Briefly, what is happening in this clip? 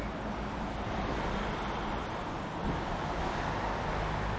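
Road traffic: cars going by one after another on a paved road, a continuous rumble of tyres and engines that swells as each vehicle passes.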